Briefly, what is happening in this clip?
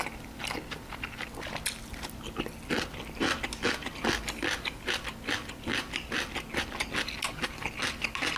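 Close-miked eating of galbitang.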